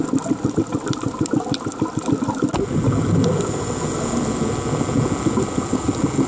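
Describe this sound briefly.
Scuba diver breathing through a regulator underwater.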